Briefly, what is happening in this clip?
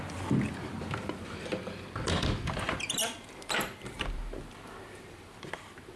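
A window being swung shut and latched.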